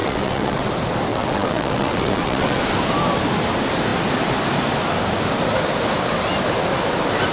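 Steady sea surf, waves breaking and shallow water washing over sand, with faint distant voices of beachgoers in the background.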